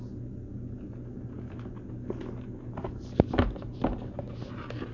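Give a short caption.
Dry substrate crumbling and sliding out of a tipped plastic container into a plastic tray, with scattered rustles, crackles and light taps of the container.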